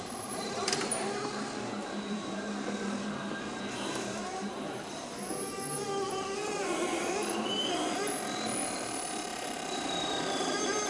Lyon, Passage de l'Argue, Larseneur Orchestra